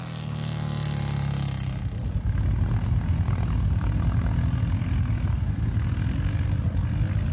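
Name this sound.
ATV engine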